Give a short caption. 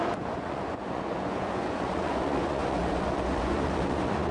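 Steady drone of a ferry's engines and machinery, with a few fixed tones.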